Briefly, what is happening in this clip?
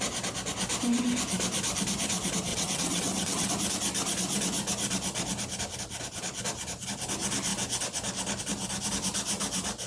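Felt-tip marker scribbling on paper in rapid back-and-forth strokes, colouring in a flower petal, with a few brief pauses.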